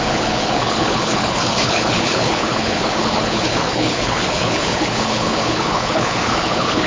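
Steady background noise with faint scraping of a kitchen knife blade drawn along a shark's backbone, filleting the flesh on a cutting board, a little stronger about one and a half seconds in.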